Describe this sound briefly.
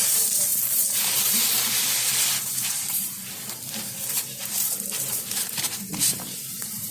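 Halved pav buns sizzling in butter on a hot iron tawa as they are pressed and turned.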